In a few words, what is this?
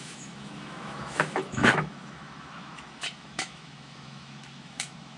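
clicks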